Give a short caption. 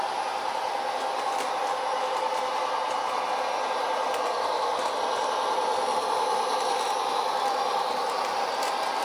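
Model train running along its track: a steady whirring of the locomotive's motor and the wheels rolling on the rails, with a few faint clicks.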